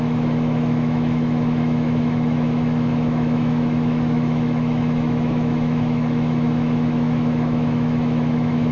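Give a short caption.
Microwave oven running: a steady, low, even hum that does not change.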